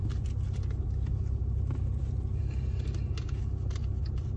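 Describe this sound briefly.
Steady low rumble of a car cabin with the engine running.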